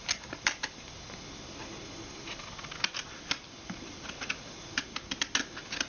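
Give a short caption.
A kitchen knife paring the hard rind off pumpkin slices: irregular crisp cutting and scraping clicks, over a steady background hiss.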